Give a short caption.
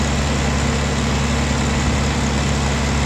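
John Deere tractor engine running steadily as the tractor drives along a gravel road, heard from the operator's seat, with an even drone that holds constant throughout.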